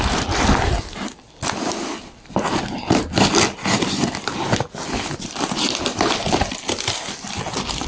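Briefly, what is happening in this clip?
A cardboard parcel wrapped in clear plastic stretch film being torn and pulled open by hand: irregular tearing and crinkling of film and cardboard.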